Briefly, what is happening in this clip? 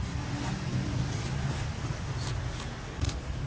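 Meat cleaver chopping and shaving the husk of a young green coconut, several short sharp chops, over a steady low rumble.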